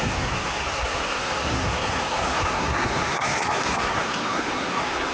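Creek water running faintly and steadily, with three or four quick splashes about three and a half seconds in as a Boston terrier wades through the shallow pool.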